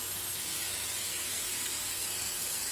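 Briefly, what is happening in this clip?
Steady hiss of cold cryogen vapour venting from frosted lines during a dilution-refrigerator cool-down.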